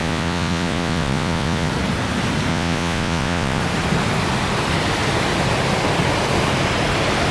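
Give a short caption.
Steady rushing noise, even and unbroken.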